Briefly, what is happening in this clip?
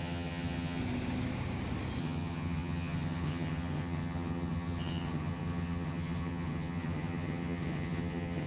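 Diesel engine of a Volvo heavy truck running steadily under load as it creeps forward, hauling an oversized pressure vessel on a multi-axle trailer.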